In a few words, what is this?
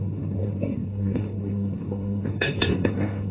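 cutlery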